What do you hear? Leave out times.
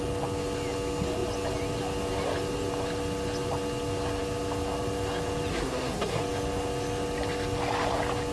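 Steady electrical hum of several pitches picked up by the waterhole camera's microphone.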